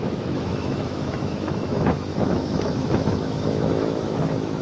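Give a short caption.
Motor scooter riding along in city traffic: its engine runs steadily under continuous road and wind noise, with the sound of surrounding motorcycles and cars.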